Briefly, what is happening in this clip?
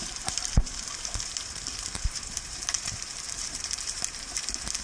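Underwater reef ambience picked up by a camera below the surface: a steady fine crackling and hiss.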